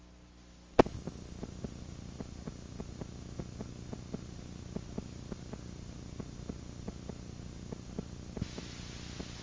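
Blank videotape playback noise: a sharp click about half a second in, then faint steady hum and hiss dotted with irregular small ticks as the tape plays past the end of its recording. The hiss gets slightly brighter near the end.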